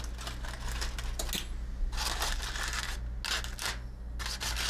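Aluminium foil crinkling and crackling in irregular bursts as a sealed foil packet over a baking sheet is pulled open by hand.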